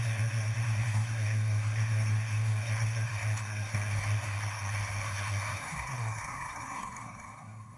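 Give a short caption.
Small drone's electric motors and propellers humming steadily at a hover, heard loud and close from the onboard camera.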